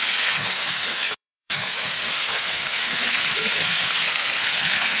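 A steady rushing, hissing noise like gushing water. It drops out completely for a moment about one and a half seconds in, then resumes and stops abruptly at the end.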